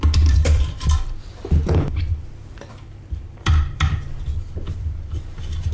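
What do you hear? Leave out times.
Irregular clicks, scrapes and rustles of hand work inside an opened ATX power supply: a hobby-knife blade scraping at hardened glue on the circuit board and bundled wires being pushed aside.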